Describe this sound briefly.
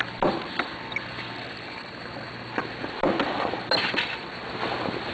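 Glass test tubes in a rack tapped and knocked while iron filings are added to copper(II) chloride solution: about eight sharp, separate clicks.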